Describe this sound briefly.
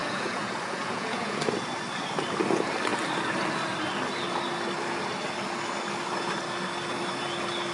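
Axial SCX6 1/6-scale RC crawler's electric motor and geared drivetrain whining steadily at a constant low crawl over rock, over the steady rush of a mountain stream.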